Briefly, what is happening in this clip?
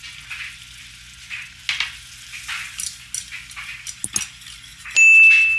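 Metal wire whisk stirring and scraping in a stainless steel saucepan as butter and flour are worked into a roux, with light sizzling of the melted butter.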